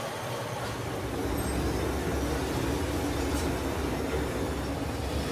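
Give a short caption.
Electric motor spinning a wire brush wheel while a steel motorcycle rear sprocket is held against it, a steady scrubbing grind of the finishing pass.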